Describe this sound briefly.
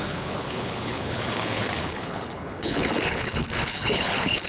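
Fishing reel at work, its mechanism whirring and clicking.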